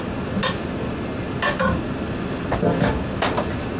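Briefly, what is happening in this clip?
Hand-forged Japanese gyuto (Ginsan steel) working carrots on an end-grain larchwood cutting board: scattered, irregular knocks of the blade on the wood, with scraping as the cut pieces are moved.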